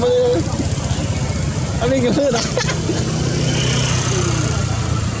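People talking in snatches, with a vehicle engine running steadily underneath from about halfway through.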